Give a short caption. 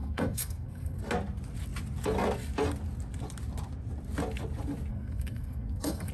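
Cut section of a Jeep TJ's sheet-metal front fender being worked loose and pulled free.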